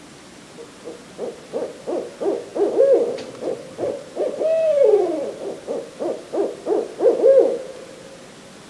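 Barred owls calling: a fast run of hoots starting about half a second in, with a long downward-sliding note near the middle, then more quick hoots before they stop near the end.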